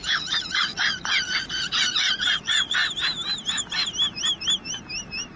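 Golden retriever whining in a rapid run of high, wavering squeals, about four or five a second, that become more drawn-out and warbling in the second half.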